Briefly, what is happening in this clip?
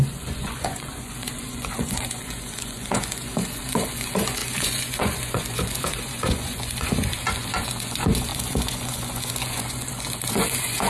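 Eggs scrambling in a hot nonstick pan: a steady sizzle with repeated scrapes and taps of a metal spatula against the pan.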